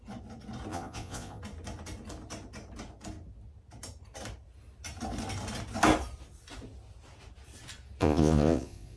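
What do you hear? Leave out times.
Small wooden pieces of an end-grain cutting board layout being handled on a workbench.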